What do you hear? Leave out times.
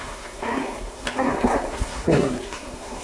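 Yorkshire terrier puppies playing.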